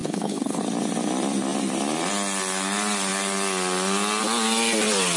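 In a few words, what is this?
motorcycle engine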